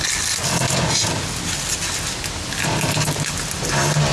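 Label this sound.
plastic wrap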